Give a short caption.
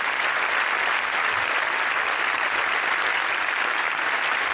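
Large crowd applauding: a steady, continuous clapping.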